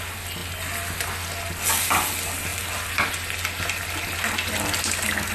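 Thick tomato curry gravy sizzling in a non-stick kadai while a wooden spatula stirs it, with a few light knocks against the pan, the strongest about one and a half seconds in.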